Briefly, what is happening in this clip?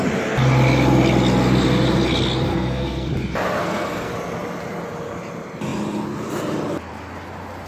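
Road traffic going by: heavy trucks and cars pass one after another with a low diesel engine sound.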